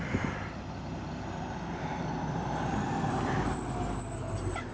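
Fire engine's diesel engine running as the truck drives up the street and passes close by, growing louder as it nears.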